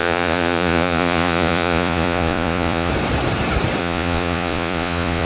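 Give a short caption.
Ocean surf: waves breaking and washing up a sandy beach in a steady rush.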